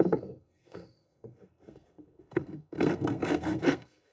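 A handsaw cutting a pine board in quick back-and-forth strokes, mostly in the second half, after a few scrapes and knocks as the board is set in place.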